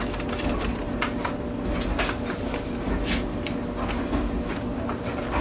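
Plastic VCR chassis being handled and turned over on a towel: irregular light clicks, knocks and rustling over a steady low hum.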